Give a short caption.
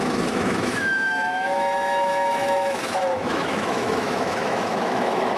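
Steam locomotive 60163 Tornado, an LNER Peppercorn A1 Pacific, approaching at speed and growing steadily louder.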